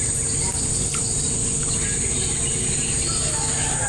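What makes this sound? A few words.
insects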